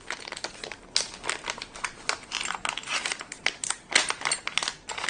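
Clear plastic accessory bag crinkling and crackling as it is handled and opened by hand, an irregular run of sharp crackles.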